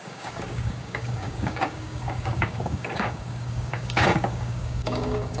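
French fries sizzling and crackling in hot vegetable oil in a cast iron Dutch oven. A metal slotted spatula clicks and scrapes against the pot as the fries are lifted out, with one sharp clank about three and a half seconds in.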